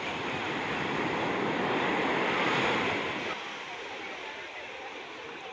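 Small sea waves washing in over the shallows around wading legs. The rushing swells for about three seconds, then drops away suddenly.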